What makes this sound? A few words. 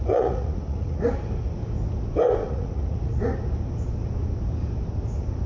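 dog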